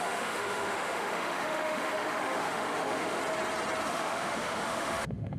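Kato NK-350H truck crane running loud with a busy mechanical rattle, its note rising slightly. It cuts off abruptly about five seconds in, leaving a quieter low rumble and a few light clicks.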